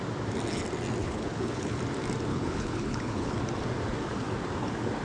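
Steady rushing of water in a small mountain stream, an even, unbroken noise.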